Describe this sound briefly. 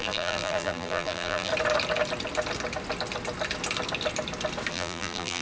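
Magnetic stirrer spinning a stir bar in a large glass beaker of BHI medium in water.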